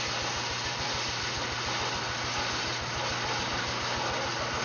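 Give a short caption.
Small tractor engine running steadily with a rapid low pulse, driving a 5TYM-850 corn husker-sheller whose spinning drum adds an even whirring hiss; no corn is being fed through it.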